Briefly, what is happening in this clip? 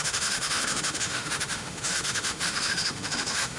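Water brush pen's bristles brushing wet ink across textured watercolour paper: faint, irregular strokes.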